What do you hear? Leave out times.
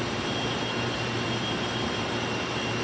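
Steady low mechanical hum with a thin high-pitched whine over it, the constant background drone of a railway station platform.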